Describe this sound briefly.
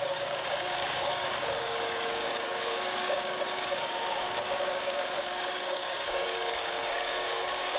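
Remote-control toy cement mixer truck driving along a concrete path: a steady, rasping whir from its motor, gears and wheels.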